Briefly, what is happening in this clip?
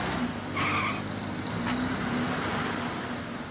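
A car driving up and pulling to a stop with its engine running, the tyre noise swelling and fading.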